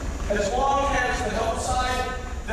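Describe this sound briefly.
A man talking, echoing in a gymnasium, with a few sharp knocks of a basketball bouncing on the hardwood court.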